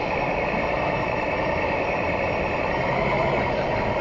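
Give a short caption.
Radio-controlled model trucks running, their sound modules giving out a simulated truck diesel engine, over the chatter of a crowded exhibition hall.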